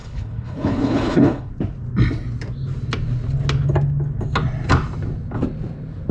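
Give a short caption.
Pneumatic wrench run in short bursts on the strut-mount nuts.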